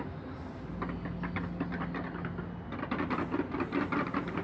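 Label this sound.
fireworks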